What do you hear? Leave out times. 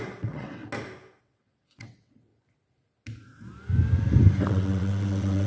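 Plastic clicks and scrapes as a small handheld USB mini fan is handled.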